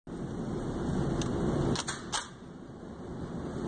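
Steady low background noise with three sharp mechanical clicks about two seconds in, the last the loudest: a Kriss Vector .45 ACP carbine being handled and readied before firing.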